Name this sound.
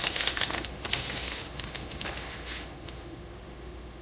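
paper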